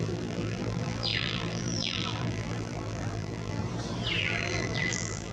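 Short, high-pitched animal calls, each falling sharply in pitch, in two groups about three seconds apart, over a steady low hum.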